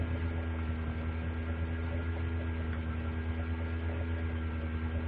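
Steady electrical mains hum with a faint hiss, several steady tones layered above the low drone.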